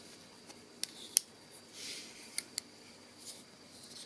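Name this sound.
pocket knife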